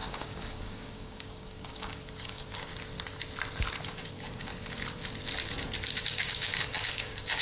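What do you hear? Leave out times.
Chocolate sprinkles shaken from a plastic bag pattering onto a plate, with the bag crinkling.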